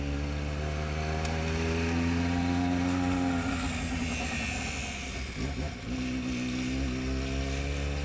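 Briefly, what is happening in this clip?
Motorcycle engine heard from the rider's seat while riding: it holds steady revs.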